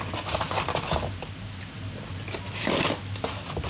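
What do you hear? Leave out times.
Takeout packaging crinkling and rustling as it is handled, in a few short bursts.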